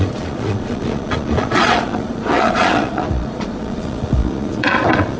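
Serrated bread knife sawing through a hard, crusty whole-grain loaf on a wooden cutting board, with a few rasping strokes about one and a half and two and a half seconds in. A sharp knock follows about four and a half seconds in.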